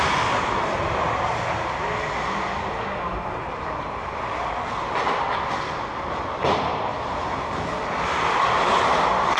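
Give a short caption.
Ice hockey skate blades scraping and carving on rink ice.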